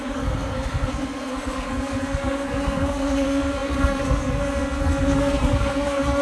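Bees buzzing around a cut wild honeycomb: a steady, pitched drone that holds throughout, with an uneven low rumble underneath.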